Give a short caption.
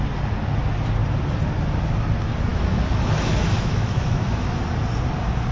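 Steady low rumble of city traffic.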